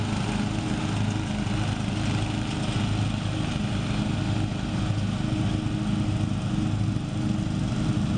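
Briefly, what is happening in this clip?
A riding lawn tractor and the small petrol engines of the pull-behind mowers it tows, running together at a steady speed while cutting grass.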